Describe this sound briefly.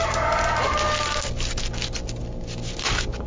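Scissors snipping through bubble wrap.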